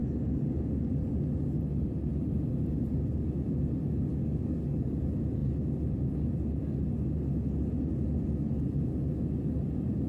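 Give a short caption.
Steady cabin noise of an Airbus A320-214 in its climb: the low rumble of its CFM56 jet engines and the rush of air over the fuselage, heard inside the cabin, even and unchanging throughout.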